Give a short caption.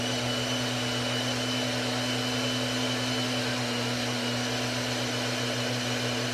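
Yabano 500-watt personal blender running steadily as it blends a smoothie in its bottle.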